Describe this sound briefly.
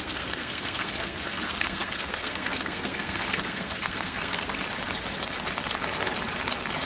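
Water pouring steadily from a pipe spout into a small koi pond, with rain falling on the water surface.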